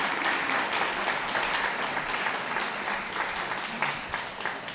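Audience applauding, many hands clapping together, easing off a little near the end.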